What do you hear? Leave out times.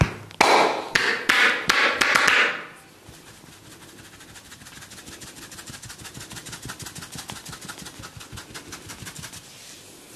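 Hair cracking in a barber's head massage.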